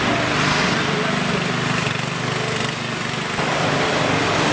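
Small engine running steadily, driving the pump of a disinfectant sprayer that feeds a long hose, with a hiss over it.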